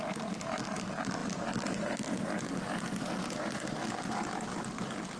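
OO gauge model train running past close by, its coaches rolling on the track with a steady running noise and many sharp clicks from the wheels.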